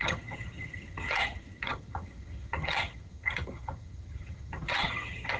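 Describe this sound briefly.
Hydraulic shop press working as its ram loads a welded steel test plate for a bend-to-break test.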